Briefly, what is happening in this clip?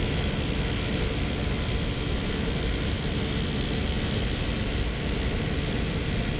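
2022 Zamco 250 motorcycle engine pulling away.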